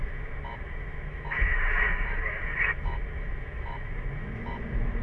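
Emergency-services scanner radio between transmissions: a burst of static hiss about a second in, lasting about a second and a half, with faint short beeps at intervals and a low hum that comes in near the end, over a low rumble.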